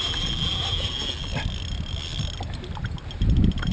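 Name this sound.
wind noise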